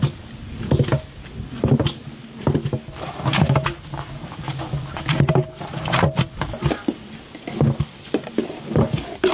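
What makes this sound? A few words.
stirring pot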